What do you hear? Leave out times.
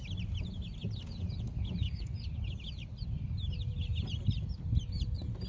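Baby silkie chicks and call ducklings peeping constantly, many rapid high peeps overlapping.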